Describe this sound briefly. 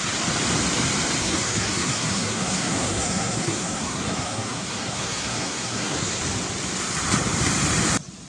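Sea waves breaking and washing over a pebble beach.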